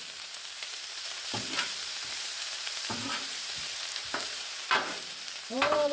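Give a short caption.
Sliced smoked sausage and chopped onion, pepper and celery sizzling on a Blackstone flat-top griddle, with a metal spatula scraping and clacking on the steel cooktop now and then.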